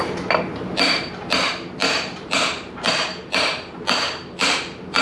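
Short-handled sledge hammer tapping a socket to drive a bearing's inner race into a mulcher's bearing housing: steady, light metal-on-metal taps about two a second, each with a brief ring, as the bearing walks evenly into its bore.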